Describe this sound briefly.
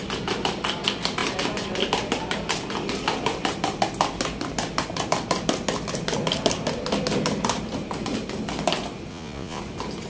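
Kitchen knife chopping a red onion on a wooden cutting board: a run of quick knife strikes on the wood, some of them sharper and louder.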